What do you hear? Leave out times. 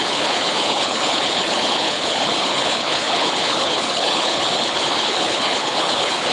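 John Deere 70 tractor pulling an International 990 haybine through standing hay: the tractor engine and the haybine's reel and cutter running together in a steady, pretty noisy mechanical din, heard from the operator's seat.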